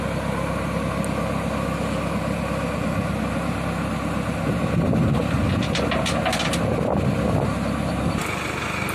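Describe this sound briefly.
Mahindra Arjun 605 DI tractor's diesel engine running steadily while its hydraulics tip a trolley load of sand.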